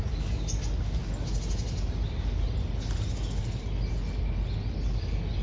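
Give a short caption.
Steady low rumble of ambient noise, with small birds chirping on and off throughout.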